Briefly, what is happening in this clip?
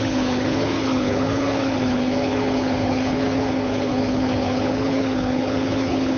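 A John Deere X570 lawn tractor's engine runs at a steady high speed, driving its front-mounted snowblower through wet snow.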